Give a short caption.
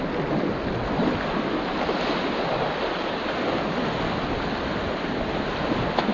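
Fast river water rushing and churning around kayaks surfing a standing wave, heard from a camera on the boat.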